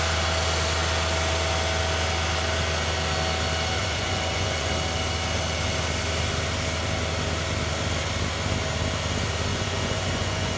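John Deere 1023E compact tractor's three-cylinder diesel running steadily with its front-mounted 47-inch snowblower engaged, throwing wet snow: a continuous low drone with a steady whine above it.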